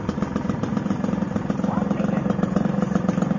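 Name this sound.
motorcycle exhaust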